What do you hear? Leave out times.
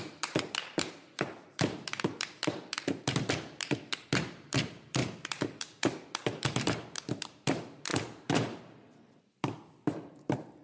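Rhythmic hand percussion.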